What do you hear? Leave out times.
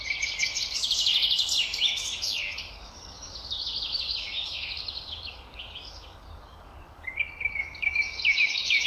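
A songbird singing.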